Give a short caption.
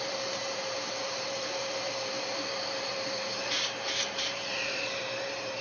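Shop vacuum running steadily through its hose and nozzle, sucking wood chips out of a hand-chopped mortise.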